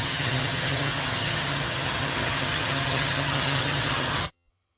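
Pakoras deep-frying in hot ghee in a two-handled metal pan: a steady sizzling and bubbling of the oil, with a low steady hum underneath. It cuts off suddenly near the end.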